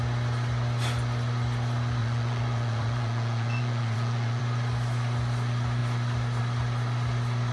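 Milling machine running steadily with an unchanging low motor hum. One light metallic clink about half a second in.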